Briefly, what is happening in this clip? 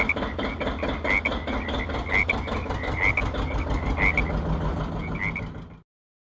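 Frog croaking in a fast, even rhythm.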